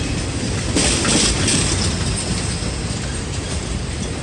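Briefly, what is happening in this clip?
Freight train of boxcars rolling past close by.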